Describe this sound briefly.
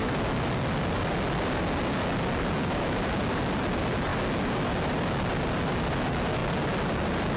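Fisher Celebrity biplane in flight: its engine running steadily, mixed with heavy wind rush over the wing-mounted camera. The sound is loud and even, with no change in pitch or power.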